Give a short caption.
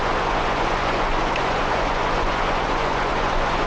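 Steady hiss and low hum of a night-time field recording turned up heavily.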